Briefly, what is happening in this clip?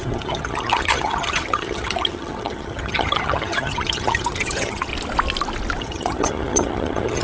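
Seawater splashing and dripping as a mesh catch bag of fish is lifted out of the sea, with scattered knocks and clicks of handling on a boat deck.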